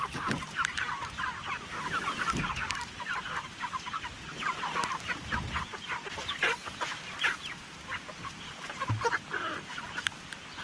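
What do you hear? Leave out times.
A flock of meat chickens chattering: a dense, continuous run of short peeps and clucks.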